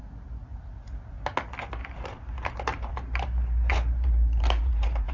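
Packaging crinkling and clicking as plastic miniature figures are unpacked by hand: an irregular run of sharp crackles starting about a second in, over a low handling rumble.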